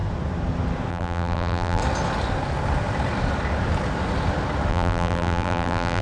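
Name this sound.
vehicle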